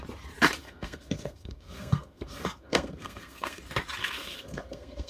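Cardstock panels being handled on a tabletop: a few light taps of card against the table and a soft rustle of paper rubbing and sliding.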